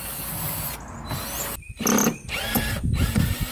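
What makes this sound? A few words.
cordless drill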